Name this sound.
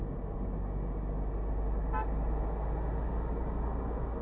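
car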